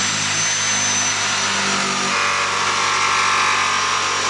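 DeWalt corded jigsaw rough-cutting the edge of a plywood countertop, the motor and blade running steadily. About two seconds in, the low hum drops away and a higher whine comes up.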